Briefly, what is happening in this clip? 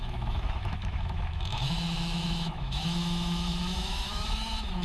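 26cc two-stroke gas engine of a Losi 5ive-T 1/5-scale RC truck, heard close up from a camera mounted on the truck, revving up and down with the throttle as it drives.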